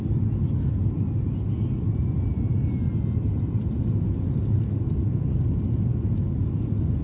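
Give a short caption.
Boeing 737 MAX 8's CFM LEAP-1B engines and airflow heard from inside the passenger cabin during the climb just after takeoff: a steady, loud low rumble.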